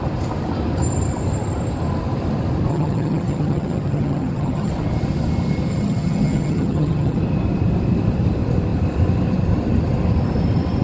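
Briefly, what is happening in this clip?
Downtown street traffic.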